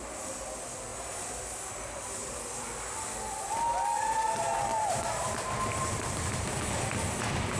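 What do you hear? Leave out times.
Loud, echoing ice-arena din during a skating routine.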